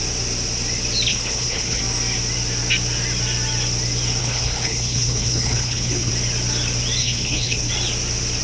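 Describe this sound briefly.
Outdoor ambience: a steady high-pitched insect drone with scattered short bird chirps over it and a low steady hum beneath.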